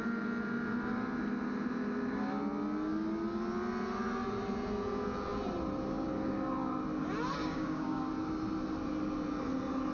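Kawasaki ZX25R's 249 cc inline-four engine running under way. Its revs climb steadily for a few seconds, then drop sharply at a gear change about five and a half seconds in and hold steady.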